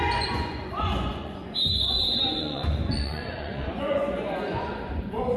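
Referee's whistle: one steady, high-pitched blast of a little over a second, starting about two seconds in and the loudest sound here, over voices from players and spectators in the gym.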